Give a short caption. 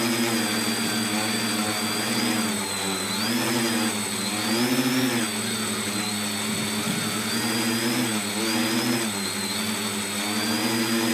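Tricopter's three electric motors and propellers whirring, heard up close from a phone mounted on the frame. Their pitch keeps rising and falling as the throttle changes in flight.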